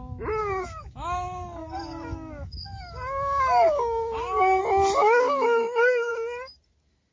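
Alaskan malamutes howling together: several overlapping long howls that bend up and down in pitch, which the owner calls the 'walkies howl'. The howling stops about six and a half seconds in.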